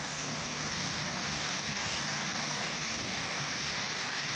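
Steady rushing of water pouring down the enclosed tube of a water slide.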